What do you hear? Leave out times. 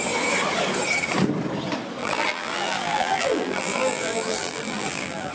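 R/C monster trucks racing over a concrete track: a steady high motor and gear whine with tyre and suspension rush.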